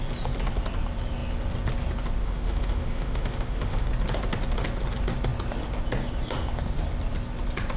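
Irregular clicks of typing on a computer keyboard, light keystrokes coming in scattered bunches, over a low steady room hum.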